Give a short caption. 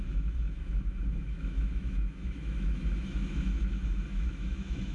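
Steady low rumble of a vehicle driving along a street, with wind rushing over the microphone.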